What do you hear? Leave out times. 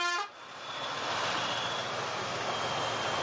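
Scania R500 trucks driving past, with their V8 engines and tyres running under loud air-horn blasts.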